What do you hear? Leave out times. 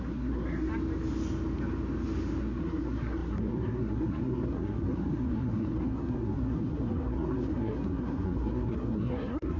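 Inside a Metrolink commuter-rail coach as the train rolls slowly out of the station: a steady hum over a low rumble, with a few faint clicks.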